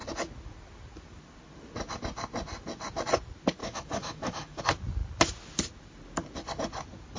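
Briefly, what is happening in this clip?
A large coin scraping the coating off a scratch-off lottery ticket on a tabletop: runs of fast rasping strokes in bursts with short pauses between.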